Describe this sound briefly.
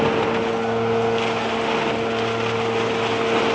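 Small two-stroke engine of a leaf blower running at a steady high speed.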